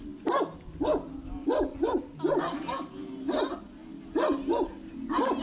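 Dog barking repeatedly, about two barks half a second in short runs, with a brief pause midway.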